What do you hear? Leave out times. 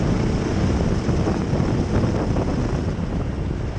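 Racing kart engine at full throttle, heard onboard.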